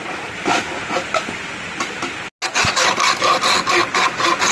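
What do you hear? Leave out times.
Machete chopping bamboo.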